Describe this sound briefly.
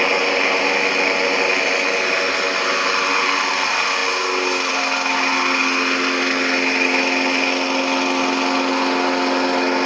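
Engine and propeller of a home-built propeller-driven aircart on ice runners, a steady droning whine at cruising speed.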